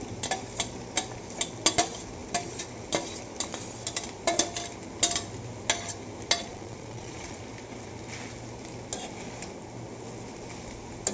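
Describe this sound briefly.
A spatula stirring and tossing boiled instant noodles with shredded cabbage in a wok over a steady frying sizzle.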